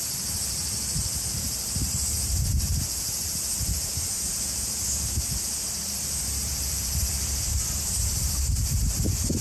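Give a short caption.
Steady high-pitched insect chorus.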